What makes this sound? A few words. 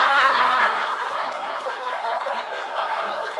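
audience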